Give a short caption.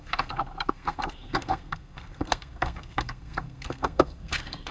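Clear plastic packaging rustling and crinkling as hands rummage through it.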